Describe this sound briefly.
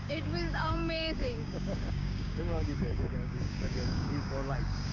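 Excited human voices.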